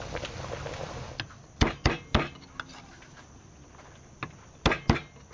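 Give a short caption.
Kitchen knife chopping on a thick wooden chopping board.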